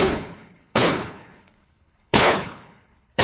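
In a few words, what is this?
pistol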